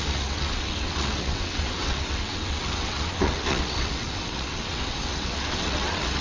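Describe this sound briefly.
Diesel engine of an ACE 12XW hydra crane running steadily with a deep rumble, under load as it holds a JCB 3DX backhoe loader on its hook.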